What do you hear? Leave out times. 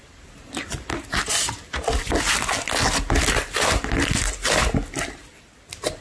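White slime being kneaded, squeezed and pulled apart by hand, giving dense sticky crackling and tearing sounds as air pockets pop.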